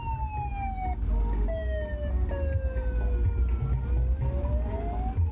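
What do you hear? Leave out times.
A slow siren-like wail over heavy, pulsing bass from a large parade sound system.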